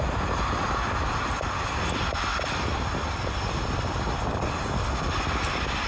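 Lockheed C-130J Super Hercules's four turboprop engines running as it taxis: a steady rumble with a faint high whine. A few short chirps come about one and a half to two and a half seconds in.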